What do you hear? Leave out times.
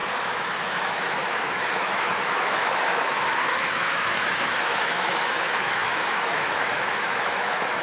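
Lionel model train running along its three-rail track, a steady noisy rolling of wheels and motor picked up from right on the moving car.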